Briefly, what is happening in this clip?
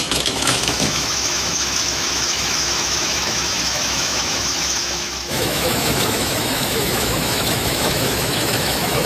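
Heavy rain and hail falling in a steady, dense hiss.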